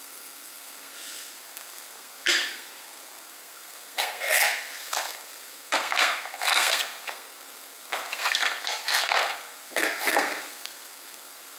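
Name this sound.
drawing on paper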